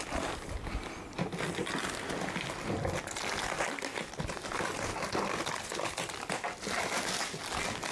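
Plastic sheeting and bubble wrap crinkling and rustling as they are pulled off, with white foam packing blocks rubbing and crunching, in a dense run of irregular crackles.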